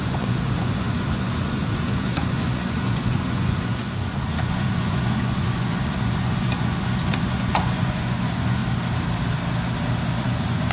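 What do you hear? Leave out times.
Pit bull gnawing on a bully stick.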